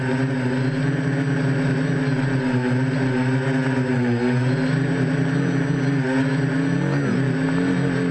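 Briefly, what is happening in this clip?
Quadcopter's brushless motors and propellers buzzing in flight, recorded from a camera mounted on the airframe. Their pitch keeps rising and falling as the throttle changes.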